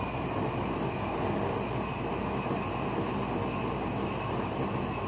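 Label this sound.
food chopper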